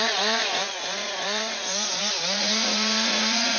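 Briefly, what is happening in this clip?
Large two-stroke chainsaw carving into a log. The engine revs up and down over and over: its pitch sags as the chain bites into the wood and climbs again as it frees.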